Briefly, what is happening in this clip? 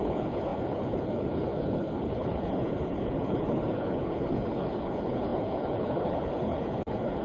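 Ocean surf washing over a rock ledge: a steady rushing wash that swells and eases slightly.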